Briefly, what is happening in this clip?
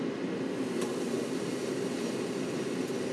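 Steady, even rushing noise that does not change.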